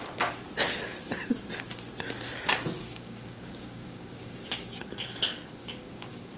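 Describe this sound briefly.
A kitten's claws scratching and catching on denim jeans as it climbs and paws at a person's leg.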